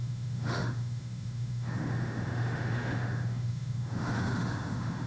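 A woman's slow breathing close to the microphone: a short breath about half a second in, then a long breath in and a breath out, over a steady low hum.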